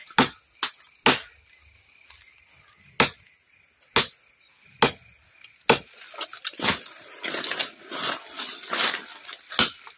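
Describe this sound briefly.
A short, heavy parang (machete) chopping into the trunk of a small weed tree.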